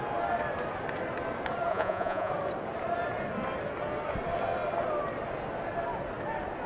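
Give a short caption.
Ballpark crowd murmur, many fans talking at once.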